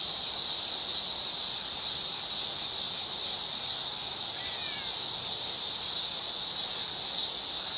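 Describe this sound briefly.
Dog-day cicada (Neotibicen canicularis) singing.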